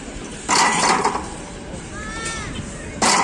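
A set of presses on a plate-loaded outdoor gym machine: two pairs of short, loud bursts about two and a half seconds apart, one pair for each rep, with a short high squeak in between.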